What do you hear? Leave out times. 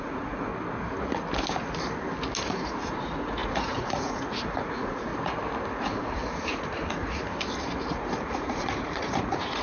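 Small paperboard carton being handled and its flaps opened by hand.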